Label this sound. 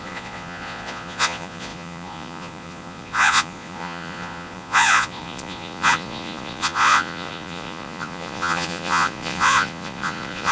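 hamster pups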